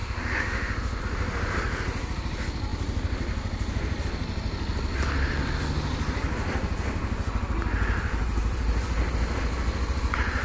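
Motorcycle engine idling steadily while the bike stands at the kerb.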